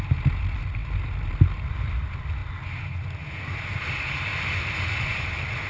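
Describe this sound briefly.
Wind rushing over the microphone of a camera on a paraglider in flight: a steady low buffeting with a hiss. A few sharp knocks break through.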